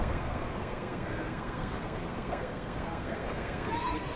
THSR Taichung Station - Station hall
from Station hall walking to Platform, Station broadcast messages, Sony PCM D50+ Soundman OKM II
Wuri District, 站區一路(二樓大廳層)